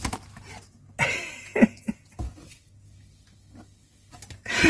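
Domestic cat meowing briefly, about a second in and again near the end, with a few light knocks from a cardboard box.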